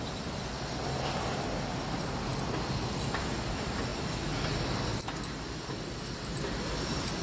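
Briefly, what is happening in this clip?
Steady city traffic rumble from cars and vans on the road beside the sidewalk, with many light, irregular high clicks or jingles over it.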